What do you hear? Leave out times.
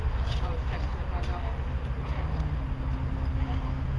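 Hoofbeats of a horse cantering on a sand arena, scattered soft thuds over a steady low rumble.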